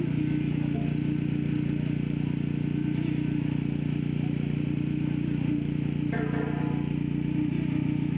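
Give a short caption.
Heavy diesel engine of site machinery running steadily at one constant pitch, an even low drone that does not rise or fall.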